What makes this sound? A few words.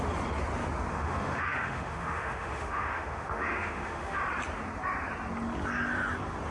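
crow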